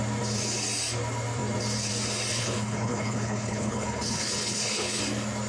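Wood lathe running with a steady hum while a turning tool cuts green arbutus at the goblet's foot: three hissing cutting passes of about a second each, as shavings come off.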